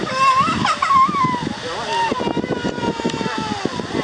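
Voices speaking, with one long drawn-out vocal sound in the second half, over soft knocks and handling noise.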